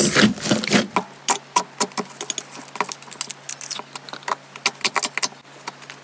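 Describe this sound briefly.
Slime squeezed, kneaded and poked by hands, making a quick, irregular run of squishy clicks and pops.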